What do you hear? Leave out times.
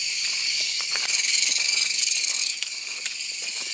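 Dense insect chorus, a steady high-pitched buzzing, with scattered small clicks and knocks.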